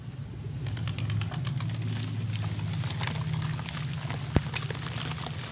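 Wet sand-cement mix crumbled by hand into foamy water in a plastic basin: gritty crackling and small splashes, with one sharp click a little past halfway. A steady low hum, like an idling engine, runs underneath.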